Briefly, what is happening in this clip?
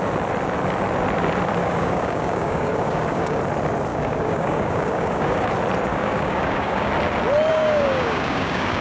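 Motorcycle riding at road speed: heavy wind rushing over the microphone, with the engine running underneath and rising and falling slightly.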